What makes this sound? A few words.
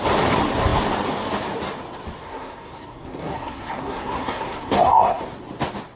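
tortilla chips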